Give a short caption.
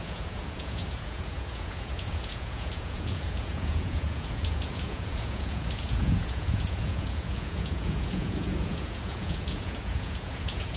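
Steady rain falling, with many close drops ticking, under low rolling thunder that swells up several times.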